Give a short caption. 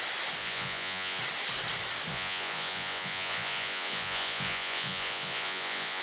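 Audience applauding steadily: a long ovation.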